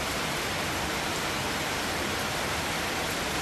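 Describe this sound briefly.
Steady rain falling, a constant even hiss that does not rise or fall.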